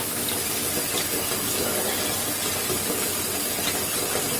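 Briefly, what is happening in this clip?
Water running steadily from a tap into a filling bathtub.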